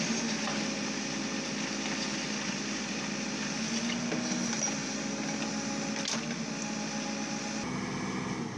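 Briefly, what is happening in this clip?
Backhoe loader's diesel engine running steadily while the rear bucket digs a trench, with a few sharp metallic clanks from the bucket and boom.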